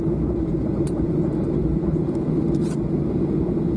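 Cabin noise inside a Boeing 737-800 rolling out on the runway after touchdown: a steady rumble from its CFM56 engines and wheels with a strong low hum, and two faint clicks about a second in and near three seconds.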